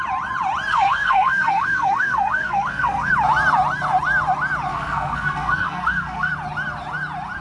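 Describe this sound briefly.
Emergency vehicle siren in a fast yelp.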